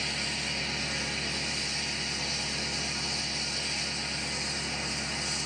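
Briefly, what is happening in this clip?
2012 GMC Sierra's LML Duramax 6.6-litre V8 turbo-diesel idling steadily through a 5-inch straight pipe into an 8-inch axle dump, with no muffler, as it warms up after a cold start. The idle drones evenly and never revs.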